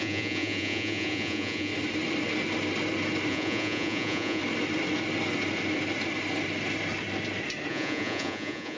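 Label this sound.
drill press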